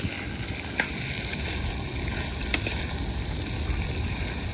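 Wind rumbling on the microphone in an open desert campsite, with a couple of sharp clicks about a second in and near three seconds in.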